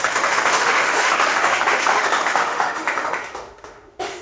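A roomful of students applauding: quick, dense clapping that starts all at once and dies away after about three and a half seconds.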